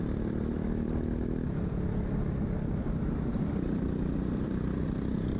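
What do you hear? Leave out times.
Racing kart engine at full throttle, heard from the driver's helmet, climbing steadily in pitch as it gains speed.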